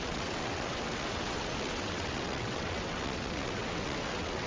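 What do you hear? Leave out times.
RC SU-25 model jet in flight, heard from a camera riding in its canopy.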